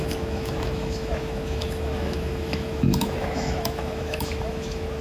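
Computer mouse clicking a few times, scattered and light, with one dull thump about three seconds in, over a steady faint hum.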